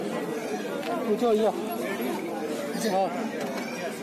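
Several people talking over one another in Hindi, a loose chatter of voices with no single clear speaker.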